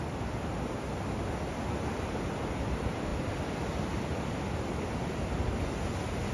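Surf washing onto a sandy beach, a steady, even wash of noise, with wind rumbling on the microphone.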